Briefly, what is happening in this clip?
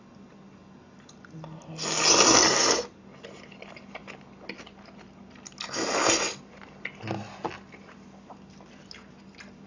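Close-miked eating of black-bean noodles and crispy sweet and sour pork.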